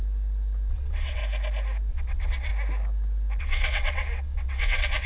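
Four short bleating animal calls, each under a second, spaced about a second apart, over a steady low hum.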